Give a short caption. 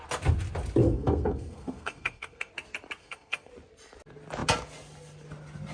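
Knocks, thumps and a quick run of sharp rattling clicks from galvanized sheet-metal duct pieces being handled and moved.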